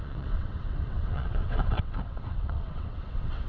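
Motorboat running at speed: a steady low rumble of engine and wind buffeting the microphone, over the hiss of the wake churning alongside the hull, with a few sharper rushes of water about one and a half seconds in.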